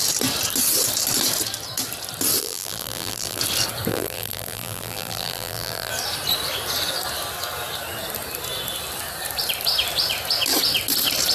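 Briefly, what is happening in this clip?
A metal spatula stirring and scraping roasting peanuts around a metal kadai: irregular scrapes and clinks of metal on the pan.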